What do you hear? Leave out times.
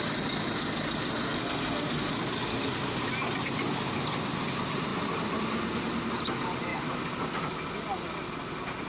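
Pickup truck engine idling, with people talking around it.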